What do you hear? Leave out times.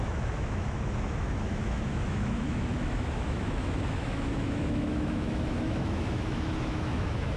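Car driven hard on a race track, heard from a hood-mounted camera: steady wind rush on the microphone covers most of the sound, with the engine faintly underneath, its pitch climbing and dropping several times as it accelerates and shifts.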